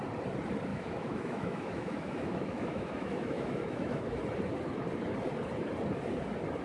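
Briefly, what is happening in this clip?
Shallow, rocky mountain river rushing over stones: a steady, even rush of flowing water.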